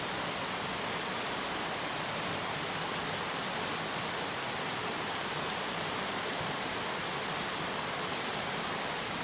茅埔坑溪, 埔里鎮桃米里 - The sound of water streams
Insects sounds, The sound of water streams
Zoom H2n MS+XY